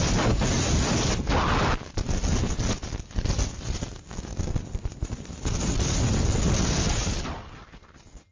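Hurricane-force wind and driven rain buffeting a phone microphone, loud and distorted. It holds at full strength at first, then comes and goes in gusts and drops off sharply near the end.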